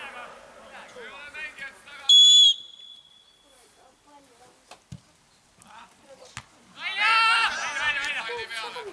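Referee's whistle blown once, a single steady blast of about half a second, a quarter of the way in, signalling the set piece. A ball is kicked with a sharp thud a couple of seconds later, and players' loud shouts follow near the end.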